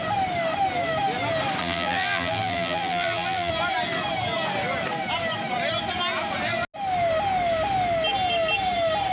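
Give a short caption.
Emergency vehicle siren in a fast yelp.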